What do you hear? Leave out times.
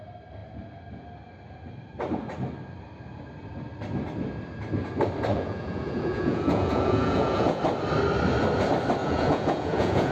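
Electric limited express train pulling away and running past close by: a motor whine rising in pitch over wheel-on-rail rumble and clicking rail joints.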